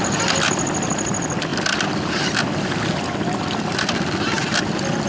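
Steady low outdoor noise with sharp knocks every second or so, some in quick pairs, and a faint high whine that comes and goes.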